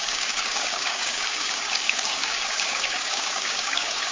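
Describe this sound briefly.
Homemade tabletop rain fountain running: thin streams of water falling from its top ledge onto ribbed cement steps and into the basin, with a steady trickling splash and small droplet ticks.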